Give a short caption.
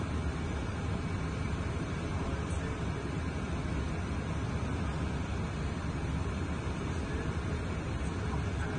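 Cabin noise in the cockpit of a Cessna Citation M2 business jet on final approach: the turbofan engines and the airflow over the airframe make an even, unbroken rushing noise, heaviest in the low range.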